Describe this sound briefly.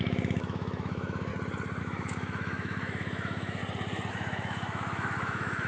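Diesel engine running steadily, driving a dewatering pump.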